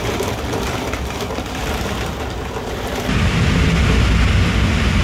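Heavy rain falling outside, with many small drop ticks; about three seconds in it grows heavier into a denser, louder hiss with a low rumble underneath.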